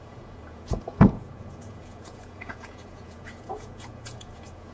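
Trading cards and their packaging being handled on a tabletop: a small knock and then a sharper knock about a second in, followed by faint scattered clicks and rustles.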